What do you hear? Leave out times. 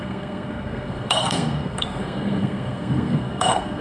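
Metal spoon clinking lightly against a glass jar a few times, at irregular moments, while pressing pepper strips down under the liquid to let air bubbles rise.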